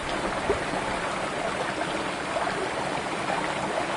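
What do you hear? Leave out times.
Shallow rocky stream running over stones in a small cascade, a steady trickling water sound.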